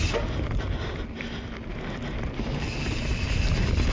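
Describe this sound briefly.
Mountain bike being ridden over a rough gravel trail: wind rushing over the camera microphone with the tyres, chain and frame rattling.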